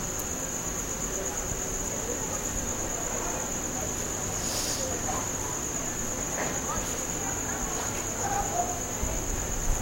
ESSE SOM FOI CAPTADO PARA ATIVIDADE DA DISCIPLINA DE SONORIZACAO, SOLICITADA PELA DOCENTE MARINA MAPURUNGA. EU CAPTEI O SOM DA RUA DA MINHA CASA.